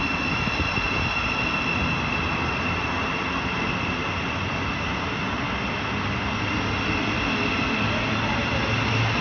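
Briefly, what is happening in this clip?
Thameslink Class 700 electric multiple unit rolling along the platform.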